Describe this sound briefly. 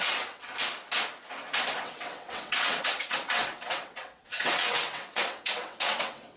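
Thin titanium foil stovepipe crinkling and crackling as gloved hands unroll it and roll it into a tube.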